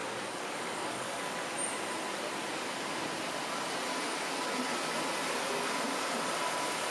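Red New Orleans streetcar rolling past on its rails, a steady wash of rolling and street traffic noise with a faint steady whine.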